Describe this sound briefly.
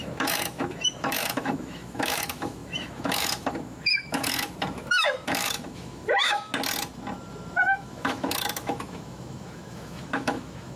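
Socket ratchet wrench clicking in short bursts as it is swung back and forth to tighten the lawn mower blade's mounting bolt.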